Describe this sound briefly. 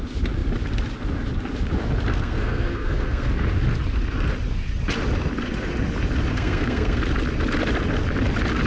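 Wind buffeting the microphone of a camera worn by a mountain biker at speed, a loud continuous rumble, mixed with the hiss of tyres on a dirt trail and scattered knocks and rattles from the bike over bumps.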